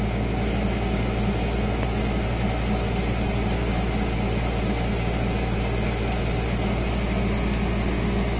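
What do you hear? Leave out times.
Domestic cat purring close to the microphone: a steady low rumble with a fast flutter that runs on without a break.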